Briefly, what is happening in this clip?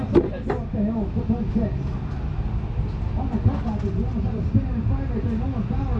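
People talking in the background.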